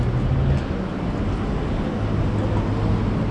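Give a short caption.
City street traffic noise.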